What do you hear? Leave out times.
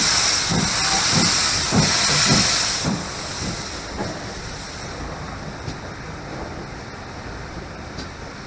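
GWR King-class 4-6-0 steam locomotive No. 6023 'King Edward II' moving slowly with its cylinder drain cocks blowing.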